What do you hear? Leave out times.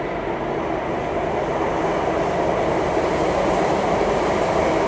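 Singapore MRT Circle Line train running through a tunnel between stations, heard from inside the carriage.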